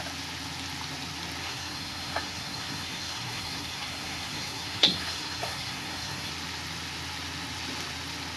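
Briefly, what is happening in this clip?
Julienned carrot and green bell pepper sizzling steadily in a wok while being stir-fried with a spatula, with a few light knocks of the utensil against the pan.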